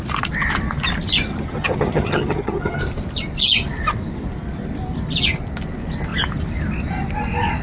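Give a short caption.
A flock of house crows calling around a food bowl.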